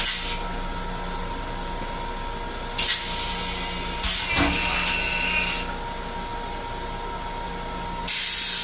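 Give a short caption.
Steady hum and hiss of an MTA Long Island Rail Road M7 electric railcar, heard from inside its small restroom. A high hiss swells and fades several times, and a few sharp clicks and knocks come through.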